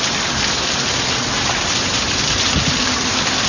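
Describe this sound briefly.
Heavy rain pouring down steadily, a dense even hiss of countless drops with no let-up.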